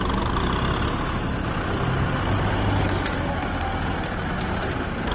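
Diesel tractor engines running under load, a low rumble that swells and eases as the stuck tractor is worked forward through deep mud. A couple of brief knocks come midway.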